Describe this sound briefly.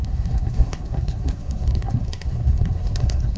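Wood fire burning in a fireplace.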